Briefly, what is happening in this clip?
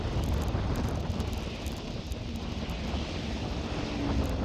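Wind buffeting the microphone of a camera on a moving bicycle, a steady rough rush heavy in the low end.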